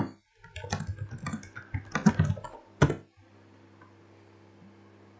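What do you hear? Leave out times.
Typing on a computer keyboard.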